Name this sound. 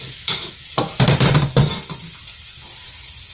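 stir-fry wok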